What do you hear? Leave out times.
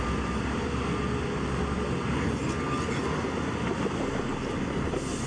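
Heavy diesel engines of a dump truck and a crawler bulldozer running steadily while the truck's bed is raised to tip soil.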